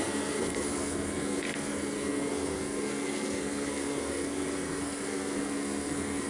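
Steady hum of a bathroom ventilation fan, with a light knock just after the start as the film developing tank is set down to rest.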